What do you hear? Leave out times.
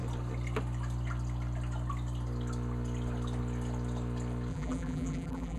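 Aquarium bubbler: a steady hum of its air pump under the bubbling, trickling and dripping of the rising bubble curtain, with small pops and ticks throughout.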